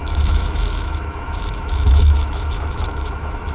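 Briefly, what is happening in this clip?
Inside a BMW sedan on the move: a steady low rumble of road, tyre and engine noise.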